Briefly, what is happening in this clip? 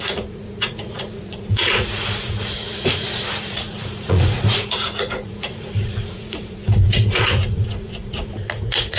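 Scattered clicks and rustles of hands handling cable ties, brackets and a belt pulley on an aluminium CNC frame.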